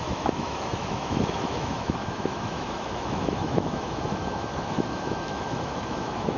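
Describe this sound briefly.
Steady vehicle road noise and wind on the microphone while driving slowly, with scattered light knocks and rattles.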